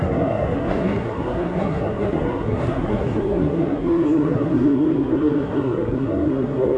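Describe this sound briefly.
Keisei 3700-series commuter train heard from inside the car: steady running noise of wheels on rail. Over it.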